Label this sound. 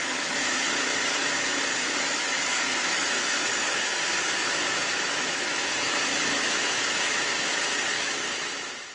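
drill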